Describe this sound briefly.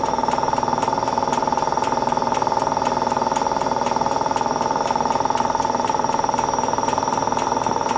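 Quadcopter brushless motor of a DIY spin coater running at about 1,000 RPM, a steady, even whine.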